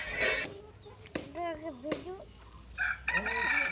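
Chickens clucking, with a series of bending, pitched calls that grow louder after the middle, after a short clatter at the start.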